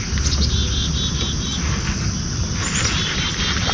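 Outdoor river ambience: a steady low wind rumble on the microphone with a faint high trill of rapid chirps, about five a second, lasting about a second. A couple of sharp noises come near the end.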